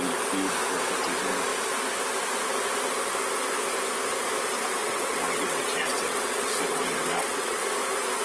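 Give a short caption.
Honeybees buzzing steadily around a hive, a freshly hived swarm fanning at the entrance and flying close about the box. The fanning is the sign that the swarm has taken to its new hive.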